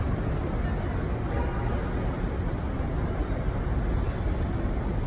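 City street ambience: a steady wash of traffic noise, heaviest in the low rumble.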